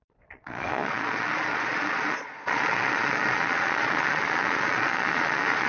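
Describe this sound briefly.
Countertop blender mixing a liquid pie batter to stir in the baking powder.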